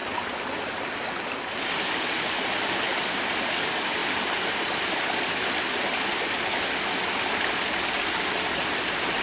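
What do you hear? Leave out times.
Shallow woodland stream running over rocks.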